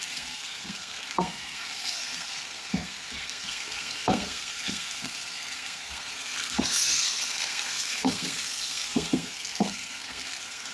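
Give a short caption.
Chicken pieces, potatoes and carrots sizzling in a frying pan while a wooden spatula stirs and turns them, knocking against the pan at irregular moments.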